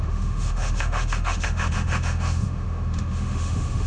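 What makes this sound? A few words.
boat engine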